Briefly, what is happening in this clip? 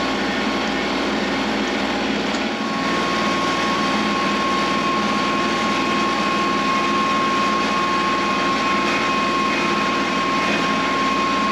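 An engine running steadily at constant speed.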